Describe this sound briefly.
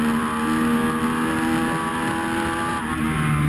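Ducati 1199 Panigale's Superquadro V-twin under hard riding, heard from on the bike.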